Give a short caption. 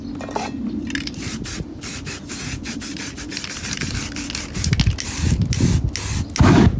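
Aerosol spray paint cans hissing in bursts onto a canvas, with paper stencils and newspaper rubbing and scraping against the surface. A few short knocks from handling stand out above the hiss.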